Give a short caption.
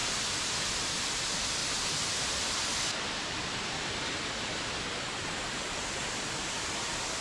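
Tortum Waterfall's falling water rushing in a steady, even din with no pauses.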